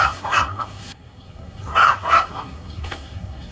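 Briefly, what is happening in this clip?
Chickens clucking.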